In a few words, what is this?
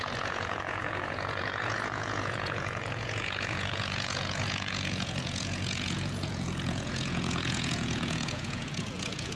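propeller aircraft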